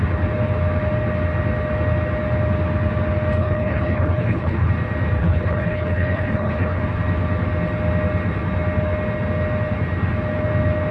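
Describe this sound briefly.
Tugboat's diesel engine running steadily under load while towing a barge: a deep rumble with a steady whine over it.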